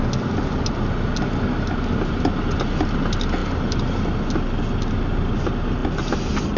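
Car cabin noise while moving slowly: a steady low engine and road rumble, with scattered light ticks and a short hiss about six seconds in.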